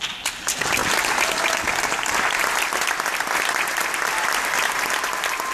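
Audience applause in a theatre: clapping breaks out right at the start and swells within about a second to dense, steady applause.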